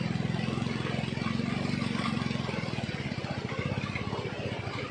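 Motorcycle engine running under load as the bike climbs a steep, loose, rocky track, with rapid steady firing pulses that slowly fade as it moves away uphill.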